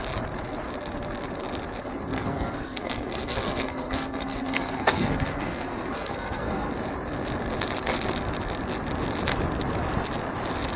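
Wind buffeting the microphone of a bicycle-mounted camera while riding, over the steady rumble of tyres on the road. Frequent small clicks and rattles come from the bike and mount going over bumps.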